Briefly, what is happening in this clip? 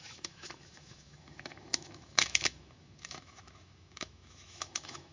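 2021 Topps Holiday baseball cards being flipped through by hand: faint, scattered slides and snaps of card stock.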